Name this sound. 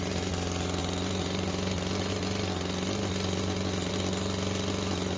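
model engine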